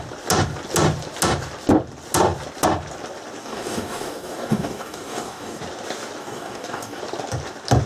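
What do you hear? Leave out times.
Hammer nailing wooden boards.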